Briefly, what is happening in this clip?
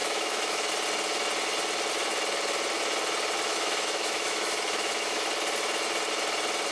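Super 8 film projector running steadily, a continuous even mechanical whir with no change through the stretch.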